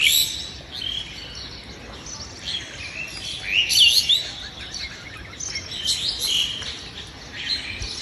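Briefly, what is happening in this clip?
Small birds chirping.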